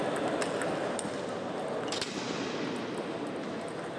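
Table tennis ball clicking off bats and table in a short rally: several sharp, irregular hits, the loudest about two seconds in, over the steady background din of a large sports hall with other matches going on.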